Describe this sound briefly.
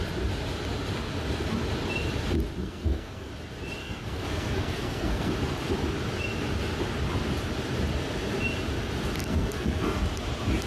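A New York City subway train running on elevated track, heard from inside the car. It makes a steady low rumble, with the wheels clacking over the rails.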